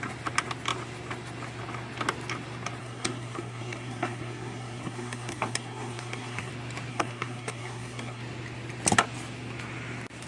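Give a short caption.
Ratchet wrench with a Mortorq bit working a car seat-track bolt: scattered small metallic clicks and clinks.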